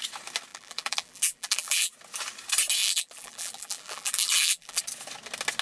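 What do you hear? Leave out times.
Handheld packing-tape gun running tape onto a cardboard box: tape screeching off the roll in repeated strips, with the rattle of the dispenser and the box being handled.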